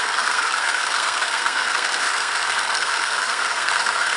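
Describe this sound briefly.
Radio-controlled 8x8 scale trial truck crawling slowly over rocks, its drive running with a steady whine and light mechanical rattle.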